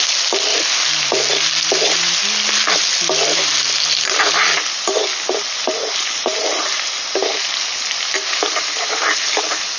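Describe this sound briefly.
Buffalo meat curry frying and sizzling in a pan, stirred with a utensil that scrapes and clicks against the pan many times.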